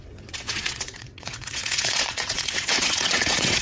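A trading card pack's wrapper being torn open and crinkled. A few short crackles come first, then a dense crackle builds about a second in and is loudest in the second half.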